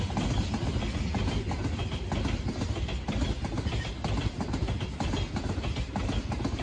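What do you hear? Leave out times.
Freight train wagons rolling on the rails, a steady, unbroken sound of wheels on track.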